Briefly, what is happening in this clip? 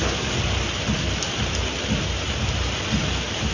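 Propane-fired foundry furnace burner running with a steady roar: a fluttering low rumble under an even hiss.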